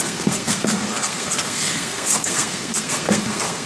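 Felt-tip marker drawing and writing on paper: faint, short scratchy pen strokes.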